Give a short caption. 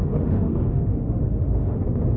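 PSLV rocket motors heard from the ground as the launcher climbs away.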